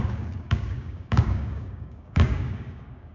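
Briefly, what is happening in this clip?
Basketball dribbled on a hardwood gym floor: about nine bounces at an uneven pace, each ringing on in the echo of the large hall.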